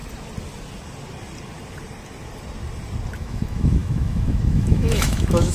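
Wind buffeting the microphone, a low rumble that grows stronger about halfway through.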